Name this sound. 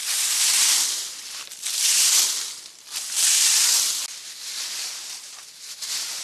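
leaves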